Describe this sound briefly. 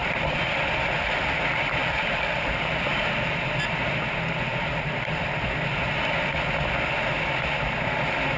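BMW F650GS Dakar's single-cylinder engine running while the motorcycle rides a gravel track, with wind and road noise.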